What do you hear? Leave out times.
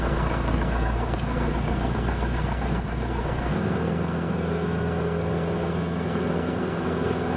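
Light aircraft's piston engine running steadily at power, heard inside the cabin during the takeoff and climb-out.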